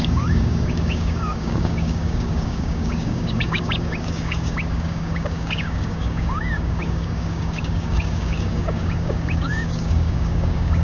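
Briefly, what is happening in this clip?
Quails foraging in grass: scattered short pecking clicks and brief soft chirps over a steady low rumble.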